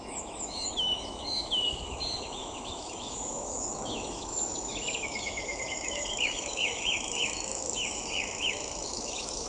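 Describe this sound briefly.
Grasshopper warbler reeling.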